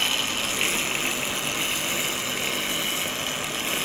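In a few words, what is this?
RC car motor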